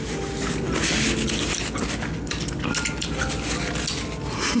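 Irregular clicks, taps and crackles of crab legs and shells being handled and broken apart while eating a seafood boil, with light clatter against a dish.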